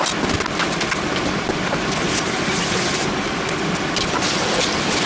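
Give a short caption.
A steady mechanical hum, with scattered knocks and clicks of things being handled and set down on a wooden counter.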